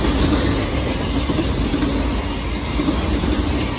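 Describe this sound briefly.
Autorack freight cars rolling past close by: a steady rumble and clatter of steel wheels on rail.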